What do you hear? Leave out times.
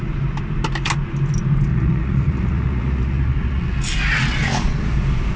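A car's steady low engine and road rumble heard inside the cabin while driving.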